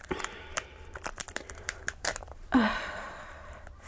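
Crisp crackling and clicking of the Jolo Chip's plastic packet being handled and opened by hand, with a louder rush of crinkling and tearing about two-thirds of the way in.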